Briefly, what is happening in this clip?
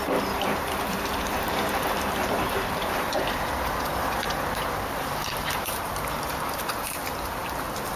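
Yellow Labrador puppy chewing a raw chicken leg bone, with scattered crunches of bone between her teeth.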